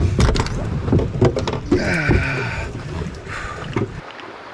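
Canoe being hauled out onto the rocks and swung up overhead: hollow knocks and bumps of the hull, with a squealing scrape in the middle, stopping suddenly about four seconds in.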